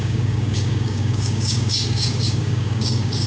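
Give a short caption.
Mühle R89 safety razor scraping through lathered stubble in short strokes: quick runs of crisp scratches.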